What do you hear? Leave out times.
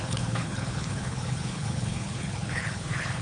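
A kitten crunching dry cat kibble: scattered short, sharp crunches and clicks over a steady low rumble.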